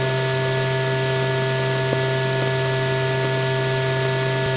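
Steady electrical hum with faint hiss on an old film soundtrack, and a faint click about two seconds in.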